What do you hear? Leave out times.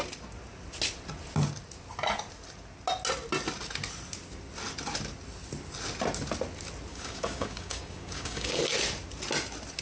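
Aluminium plate being set onto a cooking pot as a lid and pressed down onto its dough-lined rim: scattered metal clinks and knocks.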